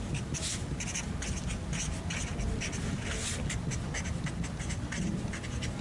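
Felt-tip marker writing on paper: a faint, quick series of short scratching strokes as a word is written out.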